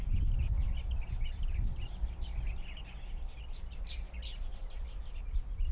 Zhiben, Taiwan - Sparrow
Traffic Sound, Birds singing, Sparrow, Binaural recordings, Zoom H4n+ Soundman OKM II ( SoundMap20140117- 4)
17 January, 13:41